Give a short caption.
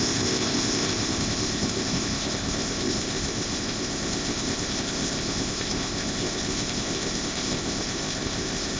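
Kitchen sink faucet running steadily, water pouring into the sink with an even hiss that doesn't change.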